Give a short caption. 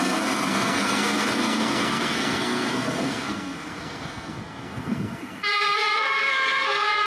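Road and vehicle noise swells and fades.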